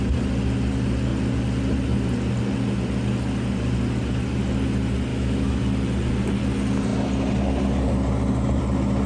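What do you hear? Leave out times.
Steady electric hum of a small aquarium air pump, with water bubbling and fizzing as air streams up from the airline in the tank.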